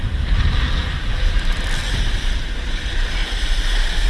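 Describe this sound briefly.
Wind buffeting the camera microphone and water rushing and splashing along the hull of a Laser dinghy sailing in a 15–20 knot wind, heard as a steady rumbling hiss.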